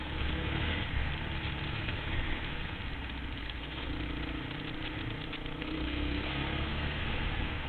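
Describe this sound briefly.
Honda dirt bike engine running under way along a trail, its pitch climbing and falling back several times as the throttle is worked.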